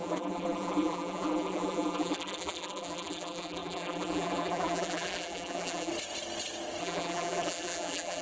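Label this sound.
drill press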